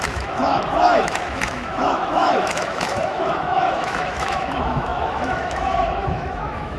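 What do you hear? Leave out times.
Arena crowd at a live wrestling match, with individual fans yelling and shouting over the general crowd noise.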